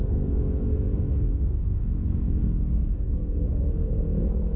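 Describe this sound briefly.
Sport motorcycle engine running at road speed, its pitch rising and falling several times as the throttle opens and closes, over a heavy low rumble of wind and road noise.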